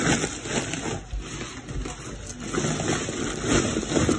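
Woven polypropylene sack rustling and crinkling as it is handled and lifted, with a few dull thuds.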